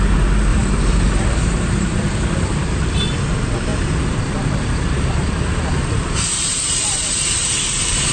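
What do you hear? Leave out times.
A Mercedes-Benz OH1626 bus's diesel engine idling steadily.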